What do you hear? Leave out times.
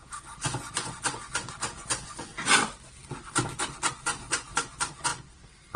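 Kitchen knife chopping green herbs on a wooden cutting board.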